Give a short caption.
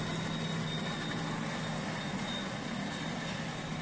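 Chain-and-slat firewood conveyor running: its drive chain and slats clatter steadily over the sprockets over a steady motor hum.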